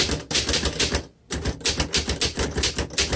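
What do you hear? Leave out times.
1924 Royal 10 manual typewriter being typed on: quick runs of keystrokes, the typebars clacking against the platen.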